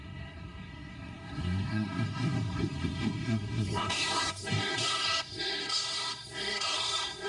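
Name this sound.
truck air horn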